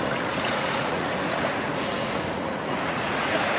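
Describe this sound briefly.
Steady hiss of wind and lapping water with no distinct events.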